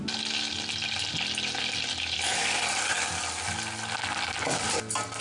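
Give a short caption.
Butter and oil sizzling in a hot stainless steel saucepan.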